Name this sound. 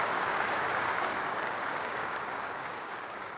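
applause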